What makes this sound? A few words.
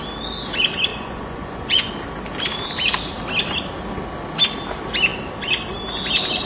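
songbirds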